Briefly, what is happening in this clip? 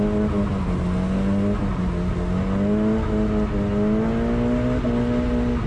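Nissan Silvia S15 drift car's engine heard from inside the cabin, the revs rising and falling over and over as it is drifted.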